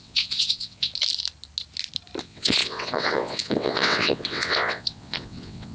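A person biting into and chewing a cherry Airheads taffy bar, with scattered small clicks, one sharp click about two and a half seconds in, then a couple of seconds of chewing noises.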